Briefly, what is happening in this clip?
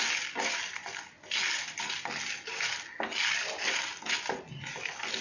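A wooden spatula scrapes and stirs peanuts, dals and whole spices as they dry-roast in a metal pan. The hard grains rattle and skitter against the metal in repeated, irregular strokes.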